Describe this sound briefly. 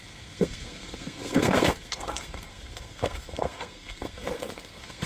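Boxed plastic toy tanker truck being stepped on and crushed under flip-flops.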